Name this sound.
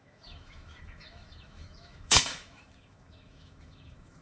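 air rifle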